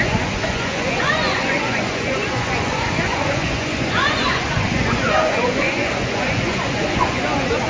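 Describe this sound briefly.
Steady rush of a waterfall and shallow rocky river, heard under the chatter of many people talking around it.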